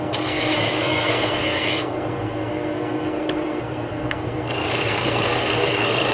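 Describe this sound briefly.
A wood lathe turning a wooden handle while a hand gouge cuts the spinning wood. Under the hiss of the cut there is a steady motor hum.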